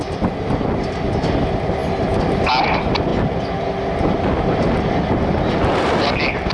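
CN freight train's cars rolling slowly past, a steady rumble of steel wheels on rail.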